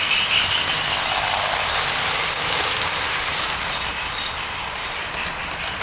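Lionel and Marx toy trains running on three-rail O-gauge track: a steady mechanical rattle of wheels and motors, with sharp clicks about twice a second that fade near the end.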